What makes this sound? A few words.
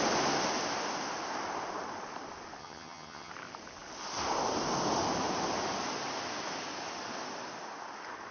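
ocean waves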